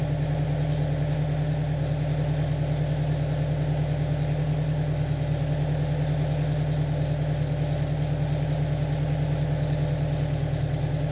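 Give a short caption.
Riley 12/4 four-cylinder engine, newly built and on its first start-up run, running at a steady speed with an even beat.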